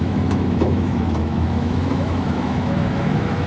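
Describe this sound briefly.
Diesel engine of a Caterpillar tracked excavator running steadily as it digs, gradually getting a little quieter.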